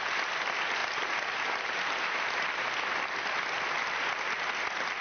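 Theatre audience applauding steadily, a dense even clapping.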